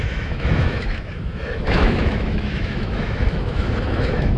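Wind rushing over a helmet-mounted camera's microphone and the rumble of a downhill mountain bike's tyres on a dirt trail during a fast descent, with a louder thud about two seconds in.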